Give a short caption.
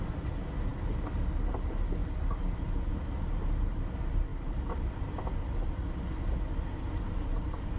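Car driving, with a steady low rumble of engine and tyres on the road.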